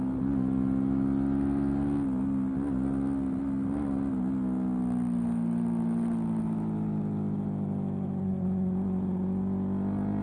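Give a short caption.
Suzuki sport motorcycle's engine under way, heard from on board.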